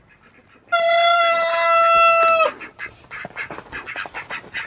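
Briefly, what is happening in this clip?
A flock of chickens clucking, with a rooster crowing.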